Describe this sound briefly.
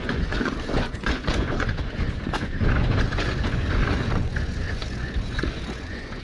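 Mountain bike riding down a rough dirt and rock singletrack: tyres crunching over the ground, and the bike rattling over bumps with many short knocks, under a steady rush of wind on the microphone.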